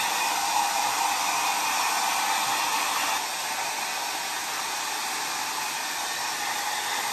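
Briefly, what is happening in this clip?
Handheld electric hair dryer blowing steadily, its loudness and tone shifting a little as it is moved about.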